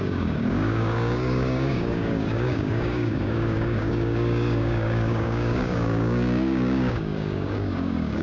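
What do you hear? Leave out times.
Cannondale ATV's single-cylinder four-stroke engine being ridden hard, revving up and down over and over as the throttle is opened and closed, its pitch rising and falling.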